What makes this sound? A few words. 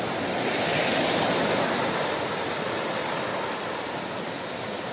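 ocean waves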